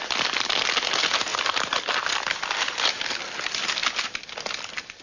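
Gift wrapping paper crinkling and rustling as a present is unwrapped: a dense crackling that fades out near the end.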